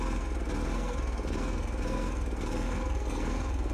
Sound effects > Other mechanisms, engines, machines
Xe Lu Nhỏ - Small Construction Machine
Small construction machine. Record use iPhone 7 Plus smart phone 2025.02.16 08:22